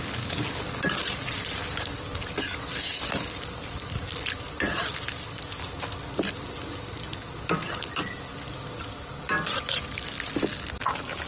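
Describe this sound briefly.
Shrimp and vegetables sizzling steadily in sauce in a wok.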